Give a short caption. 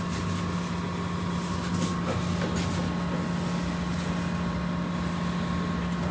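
Steady low machine hum with a fainter higher tone above it, under a few faint clicks of handling.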